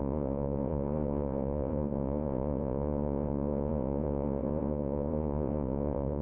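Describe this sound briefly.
Running noise of a JR Hokkaido 731 series electric train with Hitachi IGBT VVVF equipment (motor car MoHa 731-114), heard from on board. It holds a steady speed, with a constant low rumble and no change in pitch.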